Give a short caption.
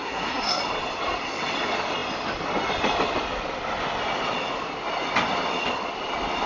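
Freight train of container flat wagons rolling past close by, the wheels clattering steadily over the rail joints.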